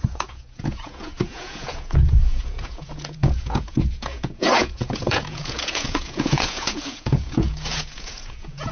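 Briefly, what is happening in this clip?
Sealed boxes of trading cards being unwrapped and handled: plastic wrapping tearing and crinkling, with many sharp clicks and knocks as boxes and lids are picked up and set down.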